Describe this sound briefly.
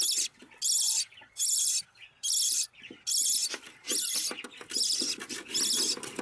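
Budgerigar nestlings begging.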